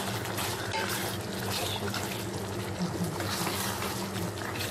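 Wooden spoon stirring fried beef pieces through thick, simmering masala in a steel pot: faint scraping strokes over a light sizzle.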